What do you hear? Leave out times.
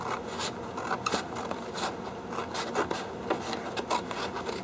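Scissors cutting through posterboard.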